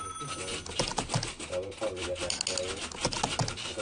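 Computer keyboard typing: a steady patter of key clicks, with a quick run of louder clacks about two and a half seconds in.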